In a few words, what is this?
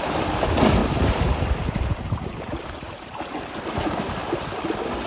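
waves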